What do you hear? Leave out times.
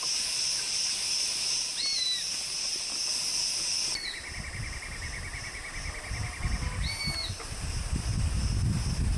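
Forest ambience: a steady, pulsing high drone of insects.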